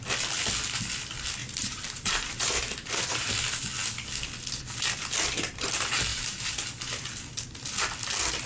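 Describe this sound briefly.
Trading card pack wrappers crinkling and tearing as packs are ripped open and handled, a continuous run of crackly rustling with frequent sharp rips.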